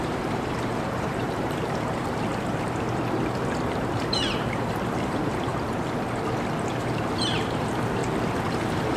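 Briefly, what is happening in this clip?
Steady rain falling.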